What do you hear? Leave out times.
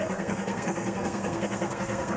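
Steam traction engine running as it moves along, with a rapid, even beat.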